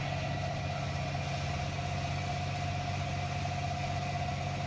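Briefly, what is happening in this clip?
A fishing boat's engine running steadily while the boat steams along: a loud, even low hum with a steady higher tone above it.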